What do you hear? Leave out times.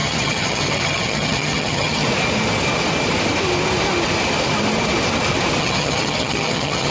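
Rushing water of a rocky waterfall cascade, a steady hiss.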